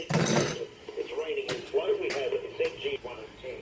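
A short, loud clatter of metal utility-cart parts being handled and picked up, followed about a second later by a single sharp knock, over talk in the background.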